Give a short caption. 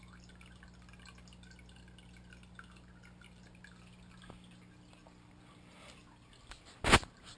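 Aquarium water heard through a submerged camera housing: a steady low hum with small dripping, bubbling sounds.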